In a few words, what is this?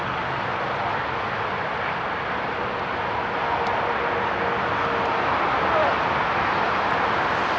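outdoor ambience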